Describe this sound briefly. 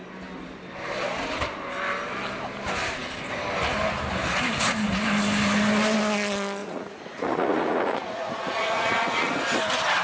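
Rally cars passing one after another at full speed, among them a Ford Fiesta R5 and a Hyundai i20 R5: engines revving hard, with the pitch rising and dropping through gear changes and lifts. The sound jumps abruptly from one car to the next several times.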